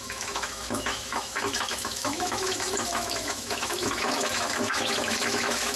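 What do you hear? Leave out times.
Cornflake-coated potato rolls deep-frying in hot oil, sizzling with many small crackles and pops.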